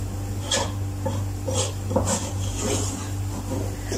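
Wooden spatula scraping through a thick, drying paste of flour and milk in a cooking pot as it is stirred, a few soft scrapes at uneven intervals.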